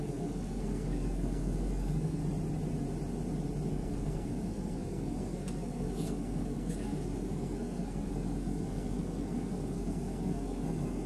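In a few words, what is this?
loader engine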